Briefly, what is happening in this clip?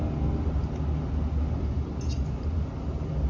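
A steady low hum of kitchen equipment, with a few light clinks of a metal fork against a plate.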